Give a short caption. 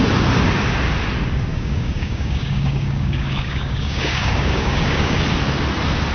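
Small waves breaking and washing up over a sandy beach.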